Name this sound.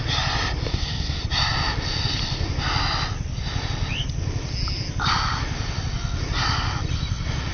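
hands in mud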